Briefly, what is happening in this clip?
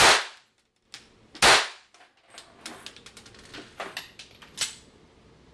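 Compact pistol fired at a steady pace.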